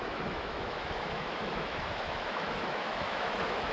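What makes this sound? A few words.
river water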